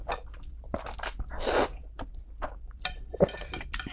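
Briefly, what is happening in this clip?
Close-up mouth sounds of eating spicy instant noodles.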